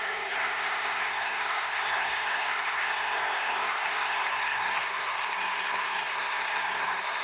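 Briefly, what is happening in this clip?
A CNC router spindle running at full speed while a single-flute end mill cuts 6061 aluminium: a steady, loud, high whine with the grinding of the cut. The pitch of the tones shifts several times as the tool moves through the logo path.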